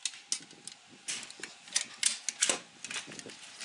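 Ratchet tie-down strap being released by hand: an irregular run of sharp metallic clicks and clacks from the ratchet mechanism and its hooks, with a faint steady hum underneath.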